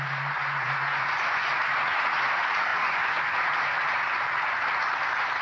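Audience applause that starts abruptly and holds at a steady level.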